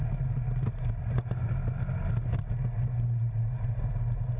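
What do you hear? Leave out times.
Arctic Cat Wildcat Sport side-by-side's engine running at a steady pace, heard from inside the cab, with frequent short rattles and knocks from the machine jolting over a rutted dirt trail.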